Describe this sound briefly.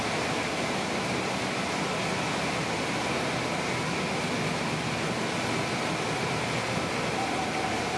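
Jute spinning frames running on a mill floor: a loud, steady, dense mechanical din of many spindles and flyers turning.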